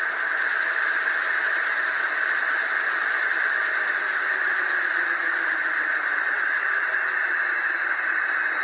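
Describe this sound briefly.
Zimo sound decoder in a model ÖBB 1043 electric locomotive, playing the electric-loco sound through its small speakers.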